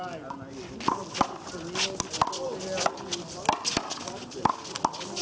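Sharp smacks of a handball in play: the small rubber ball struck by hand, hitting the wall and bouncing on the hard court, about eight quick irregular strikes over a few seconds, with players' voices underneath.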